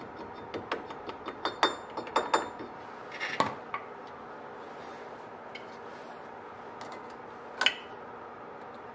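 Metal clicks and clinks of hand tools on a wheel hub's castle nut, retainer and cotter pin, in a quick run of taps between about a half and four seconds in, a few of them ringing briefly, and one more sharp clink about seven and a half seconds in.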